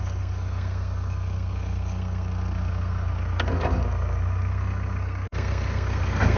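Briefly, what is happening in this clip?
JCB 3DX backhoe loader's diesel engine running steadily at idle, a deep even hum.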